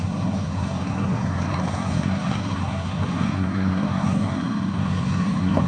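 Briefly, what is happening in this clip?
An engine running steadily with an even, low hum.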